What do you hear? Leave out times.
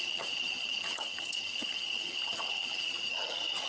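Night insects trilling in a steady, fast-pulsing, high-pitched drone. Several sharp knocks and clunks break in over it.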